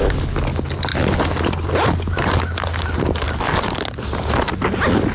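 Fishing tackle being handled as a worn soft swim bait is swapped for a new one: irregular rustles, clicks and light knocks.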